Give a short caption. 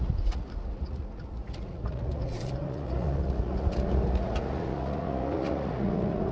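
Maserati Ghibli's turbocharged V6 under acceleration.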